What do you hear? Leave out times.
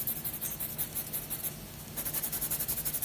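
Graphite pencil scratching faintly on paper in quick runs of short hatching strokes as fur is shaded in.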